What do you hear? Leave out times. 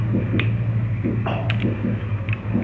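Light, irregular clicks and scrapes of a threaded steel hammer cap being screwed by hand into a CNC-machined aluminium PCP airgun box chamber, over a steady low hum.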